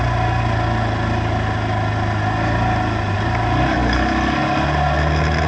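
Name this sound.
boat engine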